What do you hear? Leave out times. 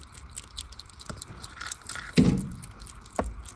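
Hedgehogs chewing superworms, a run of small faint crunching clicks.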